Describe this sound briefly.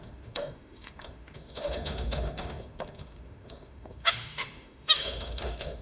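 Zebra finches giving short nasal calls now and then.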